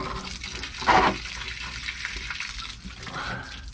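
Water running and splashing in a well shaft, with a louder surge about a second in.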